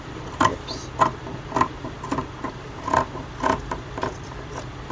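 Scissors snipping through two layers of T-shirt fabric, a steady run of short cuts at about two per second.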